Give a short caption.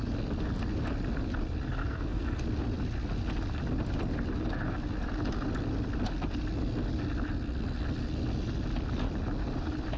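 Wind rushing over the microphone of a camera on a mountain bike riding down a trail. Tyre noise and scattered small clicks and rattles run under the wind.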